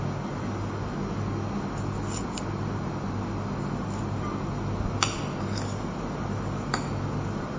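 Metal spoon stirring a cabbage, carrot and tuna mixture in a glass bowl, with a few sharp clinks of the spoon against the glass, the loudest about five seconds in. A steady low hum runs underneath.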